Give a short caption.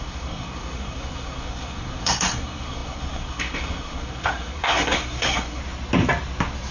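A cooking utensil clinking and scraping against a pan as mixed vegetables are stirred.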